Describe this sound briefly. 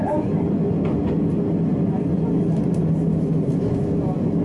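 Kanto Railway Joso Line diesel railcar running, heard from inside the car: the engine's steady drone under the rumble of the wheels on the rails. Voices can be heard in the car over it.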